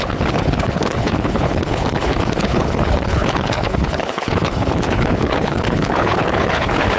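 Gusty wind from a supercell thunderstorm buffeting the microphone: a loud, steady rush with crackling, and a brief lull in the low rumble a little past halfway.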